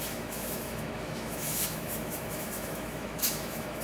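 Steady low room hum with a few faint brief rustles, and a short light knock near the end as a wooden rolling pin is picked up off the counter.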